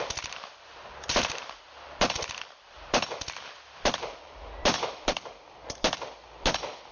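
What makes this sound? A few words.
gunshots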